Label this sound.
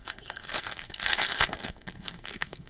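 card pack wrapper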